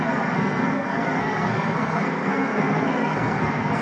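Thames Turbo diesel multiple unit running past on the far line: a steady noise of engine and wheels, level throughout.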